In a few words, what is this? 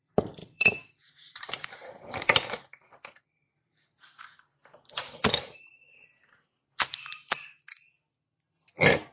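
meat grinder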